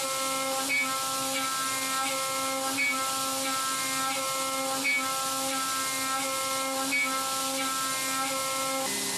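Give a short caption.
Matsuura MAM72-42V five-axis machining centre milling a metal mold block: a steady spindle and cutting whine over the hiss of coolant spray.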